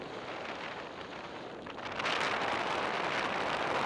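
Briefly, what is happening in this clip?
Wind rushing over the microphone in motorless paraglider flight.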